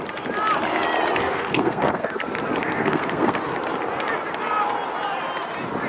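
Distant shouts and calls from rugby players and spectators across an open pitch, heard as short faint voice fragments over a steady outdoor noise, with scattered light knocks.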